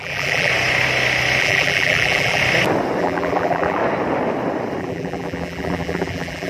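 Motorbike engine comes on just after the start and runs with a steady hum. From about two and a half seconds in, as the bike rides along the wet road, wind rushing on the microphone and road noise take over.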